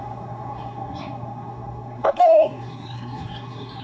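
Small birds chirping faintly over a steady low hum. About two seconds in comes one short, loud, high-pitched vocal call that sweeps sharply up and then holds.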